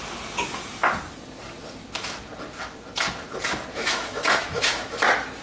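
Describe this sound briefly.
Chef's knife chopping green onions on a wooden cutting board.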